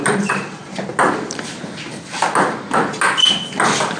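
Table tennis ball clicking off the bats and the top of a Stiga Expert table during a rally: a few hits at the start, a pause of over a second, then a quicker run of hits through the second half.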